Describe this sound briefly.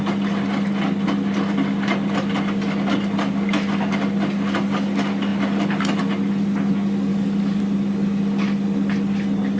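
Hotpoint NSWM 843C front-loading washing machine with an inverter motor, in the wash phase with its drum tumbling a full load of wet laundry: a steady low hum with water sloshing and scattered small knocks.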